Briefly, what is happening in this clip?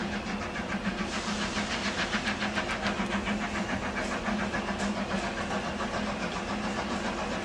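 Steam locomotive working a train of coaches.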